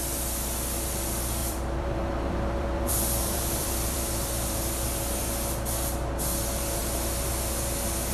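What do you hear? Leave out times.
Compressed-air gravity-feed spray gun hissing steadily as it sprays paint onto a car door.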